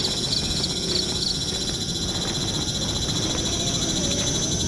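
Steady chorus of forest insects, a dense high-pitched pulsing buzz, with a few faint short high chirps in the first second and a half. The lowest band of the chorus cuts off suddenly at the very end.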